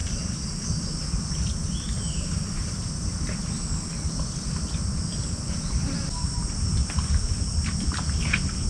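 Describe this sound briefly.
Steady high-pitched drone of an insect chorus, with scattered light clicks of a metal spoon against a plate and a few brief chirps.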